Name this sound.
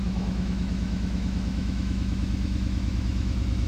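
car engine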